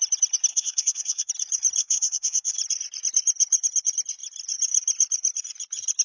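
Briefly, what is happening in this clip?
Insect stridulation: a continuous, high-pitched, rapidly pulsing trill that keeps a steady pitch and rhythm throughout.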